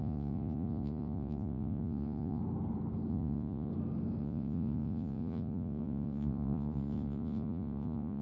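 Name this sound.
engine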